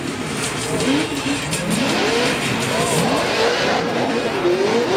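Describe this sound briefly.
Drift cars' engines revving hard in quick rising sweeps, one after another, as the cars slide sideways.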